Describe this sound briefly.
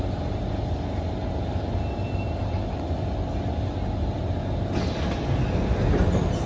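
C151 metro train heard from inside the car as it slows into a station.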